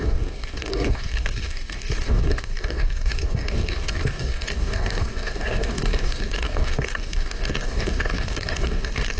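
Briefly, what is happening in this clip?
Underwater ambience through a camera held below the sea surface: a muffled, uneven rush and slosh of water with low rumbles, and scattered faint clicks.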